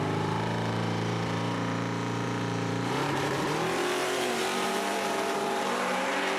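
Twin-turbo LSX V8 in a box Chevy drag car held at steady high revs on the starting line, then launching about two and a half seconds in. Its note turns rougher and shifts in pitch as it pulls away down the strip.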